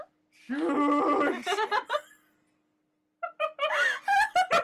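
People laughing and giggling hard: a few short giggles, a longer high laugh, a pause of about a second, then a run of quick bursts of laughter near the end.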